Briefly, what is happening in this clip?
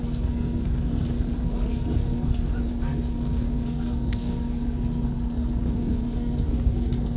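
Passenger train running, heard from inside the carriage: a steady rumble with a constant low hum.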